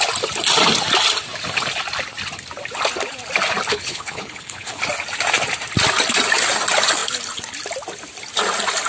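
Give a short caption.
Water splashing and dripping in irregular bursts as live fish are scooped by hand out of a fine-mesh net in shallow water and dropped into water-filled plastic drums.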